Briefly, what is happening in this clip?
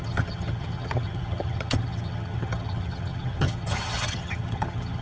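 Pot of lemon curd mixture heating on an electric hob: a steady low hum with scattered small ticks and pops.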